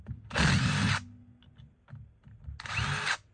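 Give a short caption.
Cordless power driver spinning out the bolts that hold the brush and terminal blocks on a large DC motor's end housing.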